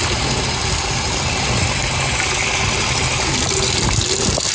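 Tap running into a sink, water splashing as a fresh tattoo is rinsed clean of soap, a little louder near the end.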